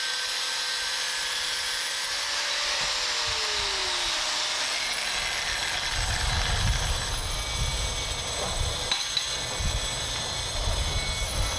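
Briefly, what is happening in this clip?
Angle grinders cutting steel, one fitted with a Graff Black diamond cut-off wheel and one with an abrasive cut-off wheel: a steady motor whine over the hiss of the wheel grinding through the metal.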